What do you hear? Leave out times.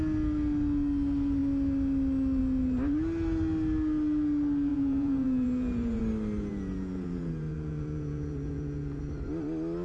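Honda CBR250RR's high-revving 249 cc inline-four engine under way through the gears.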